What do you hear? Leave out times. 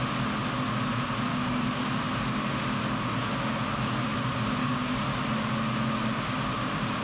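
Steady drone of factory machinery in a woven polypropylene bag plant: a constant low hum and a higher whine over an even mechanical noise.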